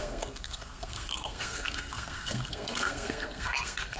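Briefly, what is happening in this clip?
Close-miked chewing of gum.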